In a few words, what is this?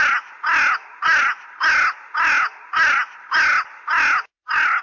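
crow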